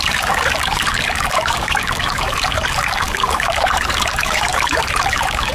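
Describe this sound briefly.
A small stream of water trickling over rocks and splashing into a shallow pool: a steady, unbroken patter of many small splashes.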